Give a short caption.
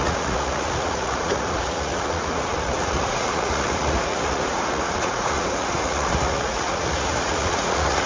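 Sea waves breaking against rocks and washing over a rocky shore, a steady surf wash with no single break standing out.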